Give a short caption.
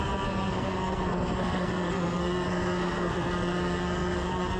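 125cc two-stroke TaG kart engine at full throttle, heard from on board.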